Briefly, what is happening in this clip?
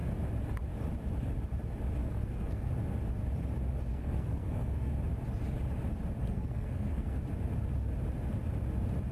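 Passenger train running steadily at speed, heard from inside the carriage: an even, continuous low rumble of wheels on rails and running gear.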